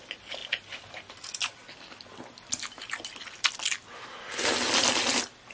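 A person eating instant noodles: many small wet clicks and smacks of chewing, then one long, loud slurp of noodles about four seconds in.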